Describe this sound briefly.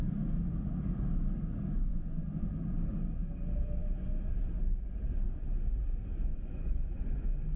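Steady low rumble of a Seoul Metro Line 2 subway train, heard from inside the car.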